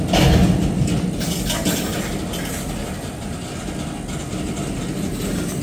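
Freight cars of a slow-moving manifest train rolling past: a steady rumble and rattle of wheels on rail, with loud metallic clanks at the start and about half a second in.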